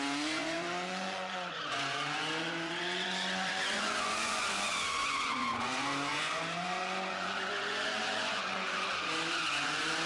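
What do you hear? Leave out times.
Mazda Miata doing donuts: the engine revs rise and fall over and over while the tyres squeal and skid on the asphalt. The engine is running with maple syrup in its crankcase in place of engine oil.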